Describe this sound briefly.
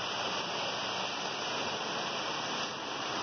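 Lionel electric toy trains running on metal track: a steady, even rushing whir of motors and wheels with no breaks.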